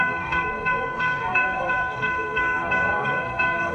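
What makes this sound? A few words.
crossing bell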